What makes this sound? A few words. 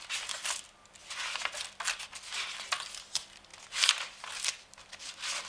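paper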